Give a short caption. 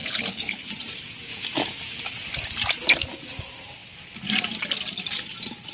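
Hands splashing and scooping in a small muddy hole of water crowded with small fish, in repeated irregular sloshes with sharp slaps among them.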